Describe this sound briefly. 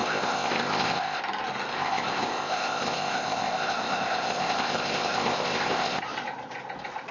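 A hand-held turning tool cutting a wooden chisel handle spinning on a treadle lathe: a steady scraping hiss of shavings coming off, broken off abruptly several times.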